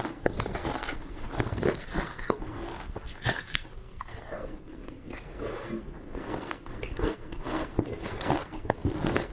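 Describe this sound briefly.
Ice cubes coated in matcha powder being bitten and crunched in the mouth, close on a lapel microphone: dense, continuous crunching and chewing.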